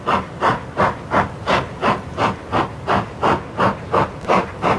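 Steam locomotive exhaust chuffing in an even rhythm, about three beats a second.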